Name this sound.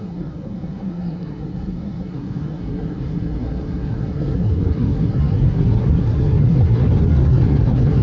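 car wash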